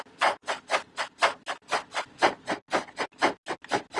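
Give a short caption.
Pencil hatching on drawing paper.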